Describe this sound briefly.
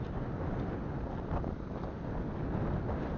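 Wind buffeting the microphone: a steady, rumbling noise heaviest in the low end.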